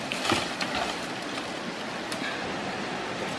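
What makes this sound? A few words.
ambience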